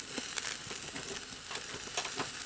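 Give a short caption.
Food sizzling on a charcoal grill, a steady frying hiss broken by a few sharp clicks and a brief louder swell.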